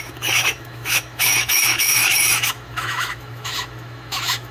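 Threaded sections of a Radium Engineering anodised-aluminium oil catch can being screwed together by hand, making a series of short scraping strokes as metal threads and O-ring rub. There is one longer scrape about one and a half seconds in.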